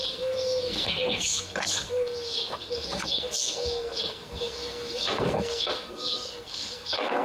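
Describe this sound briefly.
Small birds chirping and twittering throughout over a faint steady hum.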